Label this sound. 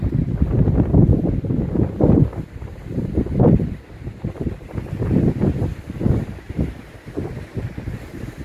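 wind noise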